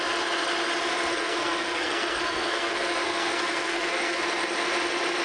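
Monarch Model K metal lathe running steadily, with a steady hum, while its cutting tool, fed in by hand, takes a cut into the shoulder of a metal table-saw arbor.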